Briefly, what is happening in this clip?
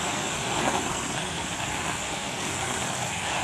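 Water spraying from a garden hose onto banana plants and the leaf-littered ground, a steady hiss of spray washing dust off the leaves.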